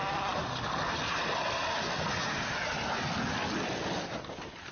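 Citroën rally car driving hard on a gravel road: engine note under a loud rush of tyre and gravel noise, which fades about four seconds in.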